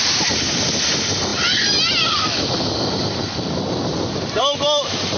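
Ocean surf breaking and washing up the beach in a steady rush, with wind buffeting the microphone. Children's voices cry out over it: a brief high call about one and a half seconds in and a louder shout near the end.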